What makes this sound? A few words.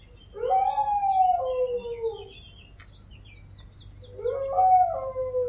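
canine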